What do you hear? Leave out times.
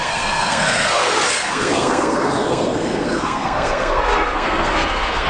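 Turbine engines of large RC Eurofighter Typhoon model jets flying past, a loud steady jet whine and rush whose tone sweeps up and down as they pass.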